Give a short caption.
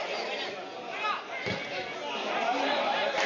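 Many voices talking and calling out at once, the chatter of spectators and players at a small football ground.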